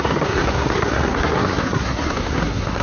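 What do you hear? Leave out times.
Heavy downpour: rain pouring steadily in a dense hiss.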